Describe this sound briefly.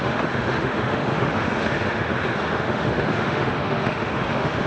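Diesel locomotive engine running steadily with a low throb and a high whine.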